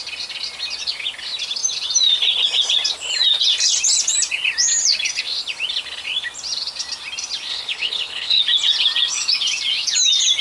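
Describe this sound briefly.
Songbirds singing.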